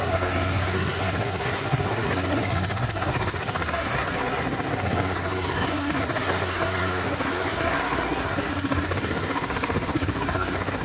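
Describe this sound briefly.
Helicopter hovering overhead with a load cable hanging below, its rotor and engine running steadily. The sound is a loud, even deep thrum with a thin high whine above it.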